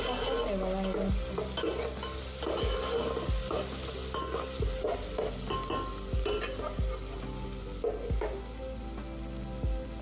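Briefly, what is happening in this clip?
Sliced onions and ginger-garlic paste frying in mustard oil in an aluminium pot, sizzling steadily, while a steel ladle scrapes and clinks against the pot as it stirs.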